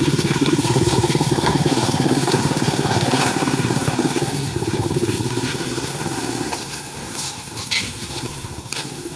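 A small engine running with a fast, even pulse, fading away about four and a half to six and a half seconds in. A sharp click follows about seven and a half seconds in.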